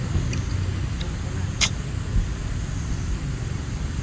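Steady low outdoor rumble, with a few faint ticks and one sharp click a little under two seconds in.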